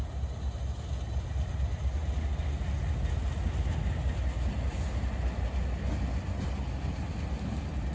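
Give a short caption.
Diesel locomotive running.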